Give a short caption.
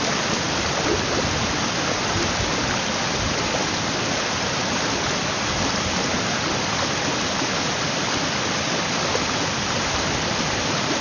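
Water pouring over the crest and down the concrete spillway face of an overflowing dam, making a steady rushing sound.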